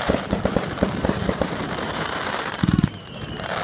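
Fireworks going off: a firework cake fires rapid volleys of shots with crackling pops over a steady hiss. One fast volley comes at the start and another about two and a half seconds in.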